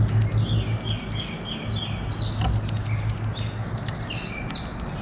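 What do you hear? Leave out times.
Songbirds chirping and trilling, with now and then a sharp tap as a bird pecks seed on the wooden feeder board right by the microphone, over a low steady hum.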